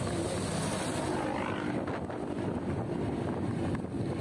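Steady rush of wind and road noise from a moving vehicle, with a low engine drone underneath.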